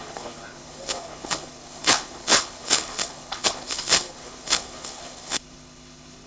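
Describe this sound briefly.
Sharp knocks, most likely bumps on a handheld microphone.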